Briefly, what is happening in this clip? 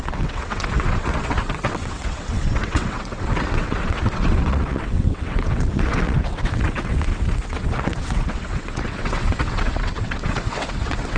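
Mountain bike descending a rocky dirt trail: tyres rolling and crunching over loose stones and roots, the bike clattering with many small knocks, over steady wind rumble on the microphone.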